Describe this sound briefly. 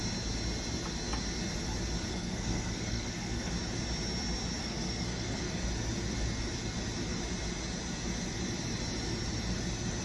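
Steady machinery hum: a constant low rumble with thin, high whining tones running through it.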